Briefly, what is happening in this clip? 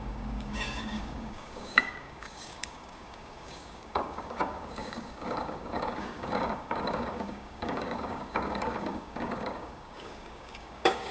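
Kitchen tools being handled on a countertop: light knocks and clinks of a metal bench scraper and rolling pins being set down.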